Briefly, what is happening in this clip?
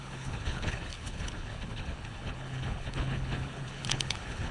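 Wind buffeting the microphone and choppy water rushing and splashing against the sides of a small boat under way.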